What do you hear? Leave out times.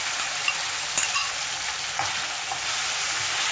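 Tomato and cashew paste sizzling as it goes into hot oil and fried masala in a metal kadhai, an even hiss.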